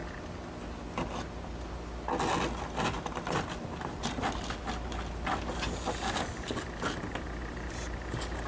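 Kittens scuffling on carpet, their paws and claws making short scratchy scrapes and clicks that start about two seconds in and come irregularly, loudest about a second later.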